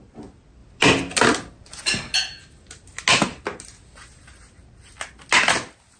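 Zip ties being snipped off with cutters: several sharp snaps a second or two apart.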